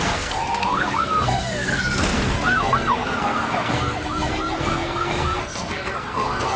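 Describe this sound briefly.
Police car sirens yelping fast over car engines and road noise in a chase soundtrack.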